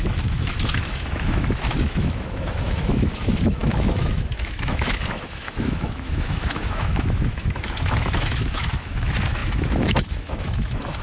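Wind rushing over the microphone during a fast ride over rough ground, with constant rattles and knocks. A brief high-pitched squeal sounds right at the start.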